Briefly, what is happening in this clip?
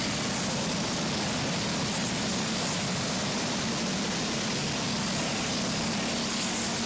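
Several go-kart engines running together at racing speed: loud, continuous engine noise with no break.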